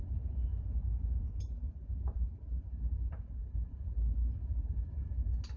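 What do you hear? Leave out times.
A steady low rumble, with scattered light metallic clinks as steel compressor valve plates and small valve parts are handled and set down.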